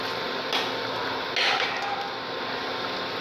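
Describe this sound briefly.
A metal ladle stirring thick curry in a stainless steel pot, clinking against the pot's side.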